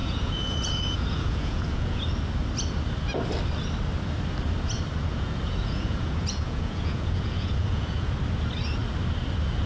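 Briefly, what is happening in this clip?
Birds chirping now and then over a steady low rumble.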